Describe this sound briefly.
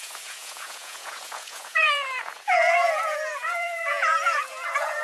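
Rabbit-hunting dogs baying and howling.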